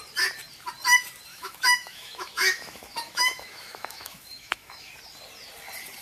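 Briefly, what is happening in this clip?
A chicken calling.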